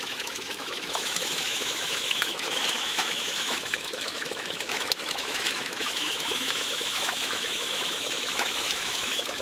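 Water from a pump hose gushing and bubbling steadily into a crowded koi tank, with scattered small splashes as koi are caught by hand in the water.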